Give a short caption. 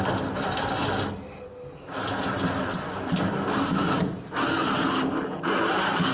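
Cordless drill driving a self-tapping screw into the thin steel frame of a fireplace mason's form, running in four stretches with short stops between.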